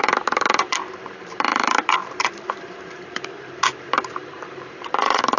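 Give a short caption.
A cured epoxy resin slab being worked loose from its plastic mould by hand: irregular clicks and knocks of hard resin and plastic, with a few short scraping stretches.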